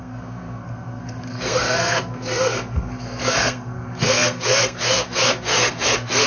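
Cordless drill driving a Kreg self-tapping pocket screw into a wooden jig arm in short trigger bursts. About one and a half seconds in there is one longer run, then a quick series of short pulses, each a whine that rises and falls as the motor spins up and stops.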